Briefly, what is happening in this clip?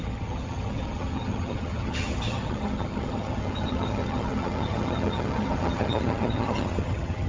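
Heavy diesel earthmoving machinery working.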